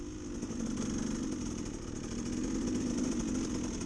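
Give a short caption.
Dirt bike engine under way on a trail, its pitch rising and falling over and over as the throttle is opened and closed.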